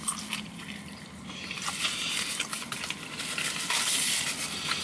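A person chewing a mouthful of cheeseburger, making faint soft clicking mouth sounds over a steady low hum.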